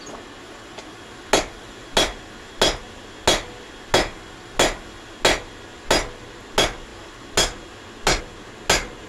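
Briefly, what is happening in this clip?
Hand hammer striking a hot steel bar on an anvil, forging a tent peg.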